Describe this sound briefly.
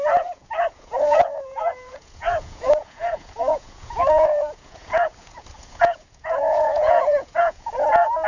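Three beagles baying on a scent trail, a rapid run of short, overlapping yelps and bawls from several dogs at once.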